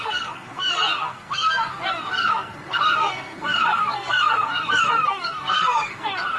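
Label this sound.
bird flock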